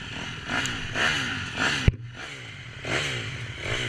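Dirt bike and quad bike engines idling, with the revs blipped up and falling away again several times. There is one sharp knock about halfway through.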